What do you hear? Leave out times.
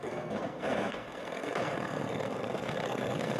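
Skateboard wheels rolling on street pavement, with sharp clacks from the board's tail pops and landings.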